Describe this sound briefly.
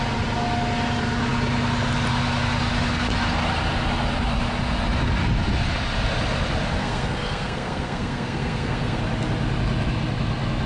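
Cadillac DeVille's 4.6 Northstar V8 idling steadily just after a cold start.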